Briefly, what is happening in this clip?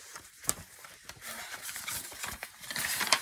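Paper pages of a paperback picture book being rustled and flipped through by hand, with a few sharp paper flicks.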